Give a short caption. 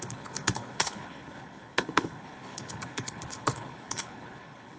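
Typing on a computer keyboard: a quick run of light keystrokes.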